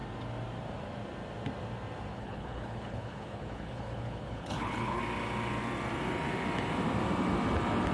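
Steady mechanical hum of rooftop refrigeration machinery. It grows louder and hissier about five seconds in.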